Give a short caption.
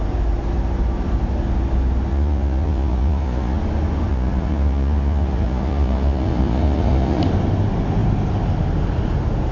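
Busy city street traffic: cars and school buses moving and waiting along the avenue, a steady low rumble of engines and tyres.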